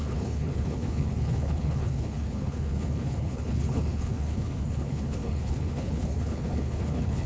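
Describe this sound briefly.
Steady low rumble of a passenger airliner's engines and rushing air, heard from inside the cabin.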